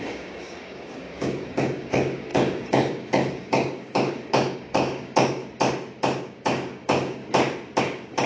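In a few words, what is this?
knocking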